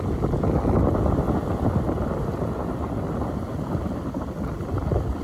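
Gusty wind buffeting the microphone over small waves washing onto a sandy beach, cutting off suddenly at the end.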